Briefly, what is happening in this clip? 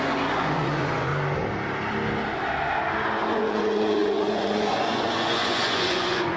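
C8 Corvette ZR1 prototype's V8 at speed, loud, its engine note stepping up and down in pitch as it works through the gears.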